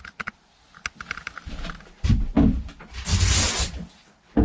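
Handling noises in a small room: a run of light clicks, then two dull knocks about two seconds apart with a short rustling scrape between them, as the foldaway basin unit is moved and handled.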